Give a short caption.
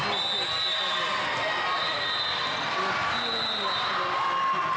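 Indoor volleyball in a large, echoing hall: sneakers squeak on the sport court and the ball is struck, over continuous chatter and calls from players and spectators.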